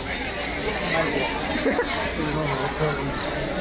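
Indistinct chatter of several people's voices in the background, with no one voice standing out.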